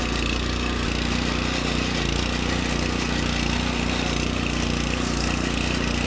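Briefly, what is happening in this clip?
Small gas engine of a rear-tine garden tiller running steadily as it tills a layer of soil amendment into the ground.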